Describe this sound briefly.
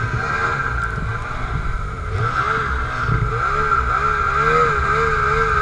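Snowmobile engine running while riding, its pitch wavering with the throttle.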